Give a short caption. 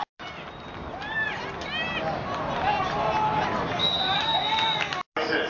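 Spectators at a youth football game shouting and cheering over each other.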